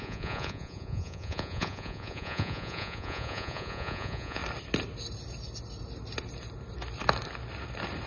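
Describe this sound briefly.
White reformed gym chalk crunching and crumbling as hands squeeze and break blocks into powder: a dense, irregular run of small crackles and crunches.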